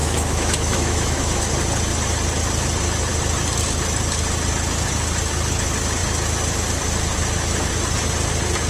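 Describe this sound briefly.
Cessna 152's four-cylinder Lycoming O-235 engine and propeller running steadily at low taxi power, heard inside the small cabin.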